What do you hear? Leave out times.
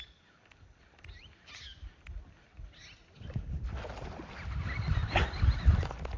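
Birds chirping in short calls.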